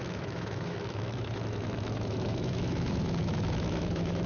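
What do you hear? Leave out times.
Nitro Funny Car's supercharged V8 fuel engine running and revving at high power, in a string of clips that cut abruptly one to the next.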